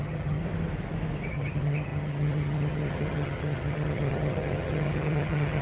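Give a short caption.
Steady high-pitched drone of insects, holding one even pitch throughout.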